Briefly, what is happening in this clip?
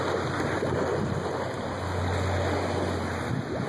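Steady rushing water noise, a low even hiss without distinct splashes.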